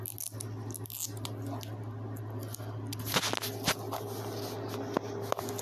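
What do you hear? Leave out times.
Packaging of a pair of wireless earbuds being handled and opened.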